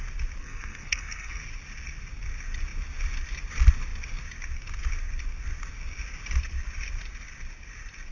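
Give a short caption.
Mountain bike riding fast down a gravel trail, heard through a helmet camera: wind rumbling on the microphone over the steady hiss of tyres rolling on gravel.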